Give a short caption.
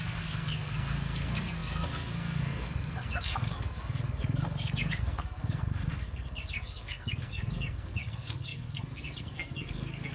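Young chickens clucking and peeping while pecking at chopped greens in a tyre feeder, with many short, sharp pecking taps.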